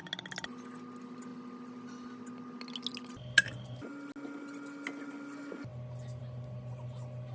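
Kitchen prep sounds across quick cuts. Eggs and milk are beaten in a bowl with fast, even strokes that stop just under half a second in. A single sharp click comes about three seconds in, then wet squishing as a slice of bread is soaked in the beaten egg.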